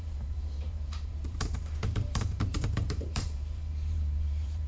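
Typing on a computer keyboard: a quick run of about a dozen keystrokes, starting about one and a half seconds in and stopping at about three and a half seconds, over a steady low hum.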